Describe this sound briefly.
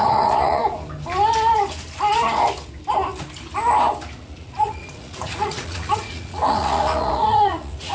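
Newborn baby crying.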